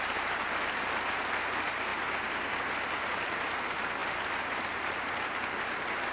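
Large audience applauding in a steady, sustained round of clapping.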